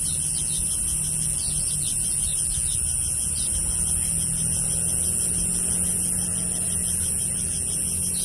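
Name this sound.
insect chorus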